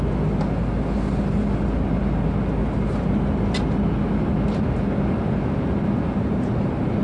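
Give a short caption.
Steady cabin noise inside an E7-series Hokuriku Shinkansen pulling out of the station and picking up speed.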